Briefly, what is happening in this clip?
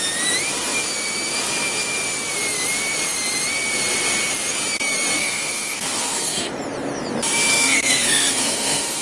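High-speed dental handpiece whining as its diamond bur cuts down a model tooth for a bridge abutment preparation, over a steady hiss of water spray.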